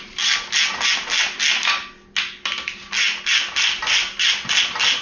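Ratchet wrench clicking in quick rasping strokes, about three a second with a short pause partway through, as bearing cap bolts are run down on an engine block during a bearing replacement.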